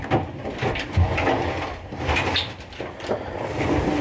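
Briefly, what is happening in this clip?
Hurried footsteps and irregular knocks and thumps as a front door is opened and people rush out.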